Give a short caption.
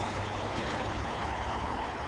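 Electric passenger train passing close by at speed.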